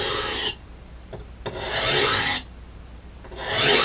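A knife's steel edge scraped hard across a hard object in three long strokes about two seconds apart, deliberately dulling the blade.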